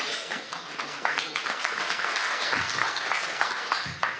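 Audience applauding, a dense clapping that starts just after the opening and dies away about four seconds in. Near the end there is a low thump from the table microphone being handled.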